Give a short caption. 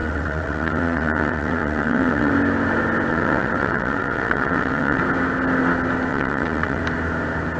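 ATV engine running steadily at riding speed on a rough dirt track, its pitch rising and falling a little with the throttle, with a few sharp clicks from bumps.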